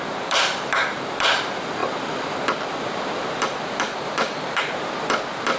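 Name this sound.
hammer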